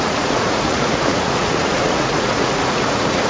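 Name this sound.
stream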